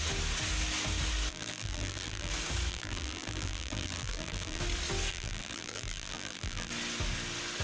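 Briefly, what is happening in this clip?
Onion-tomato masala sizzling in hot oil in a metal pan while a steel spoon stirs and scrapes it, with occasional sharp clicks of the spoon against the pan.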